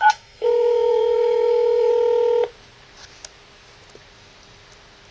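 A phone call being placed: the last few touch-tone digits beep in quick succession, then a single ringback tone sounds steadily for about two seconds as the call rings through. After that only a faint hiss remains.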